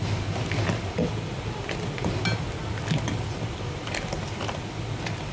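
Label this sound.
spoon stirring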